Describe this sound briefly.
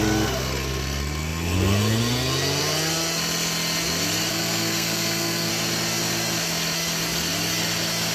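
Stihl TS 420 two-stroke cut-off saw idling.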